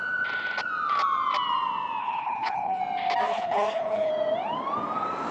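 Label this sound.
siren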